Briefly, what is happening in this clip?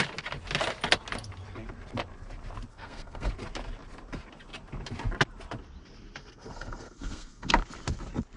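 Irregular clicks, knocks and rustling from hands working wiring and plastic interior trim inside a van.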